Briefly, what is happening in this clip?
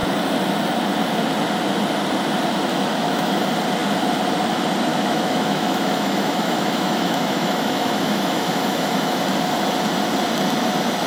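DC TIG welding arc from an HTP Independence 210 AC/DC inverter welder, set to full amperage with no pulse, burning steadily on 3/8-inch plate.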